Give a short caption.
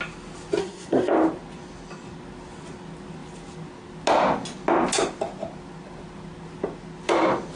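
Hammer striking a wood chisel to cut a notch in a piece of framing lumber: groups of sharp knocks, several blows in quick succession.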